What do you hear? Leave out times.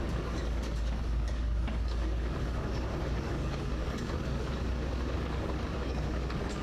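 Hitachi Zaxis 225 hydraulic excavator's diesel engine running steadily under load while its hydraulics work the boom and arm. Brief thin high squeals come and go over the running.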